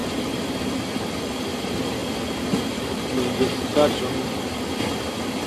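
A 2000 Dodge Ram 1500 pickup's engine idling steadily with the hood open, its alternator charging the battery at about 15 volts.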